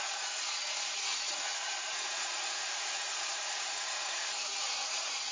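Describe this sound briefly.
Table saw cutting wood boards in several stretches, its blade whine wavering as the wood feeds through.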